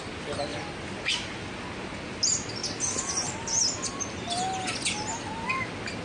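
A cluster of short, high chirping calls about two and a half seconds in, with fainter warbling calls lower in pitch and two sharp clicks in the first second and a half.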